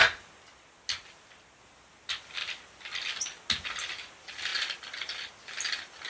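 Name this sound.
lint roller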